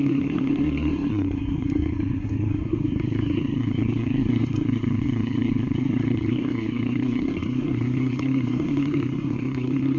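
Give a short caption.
Pit bike's small engine running under load as the bike rides a stony trail, its revs holding fairly steady, with rattle and scrape from the bike over the rough ground.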